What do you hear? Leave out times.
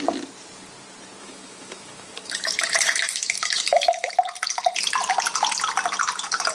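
Water poured from a pitcher into a glass tumbler.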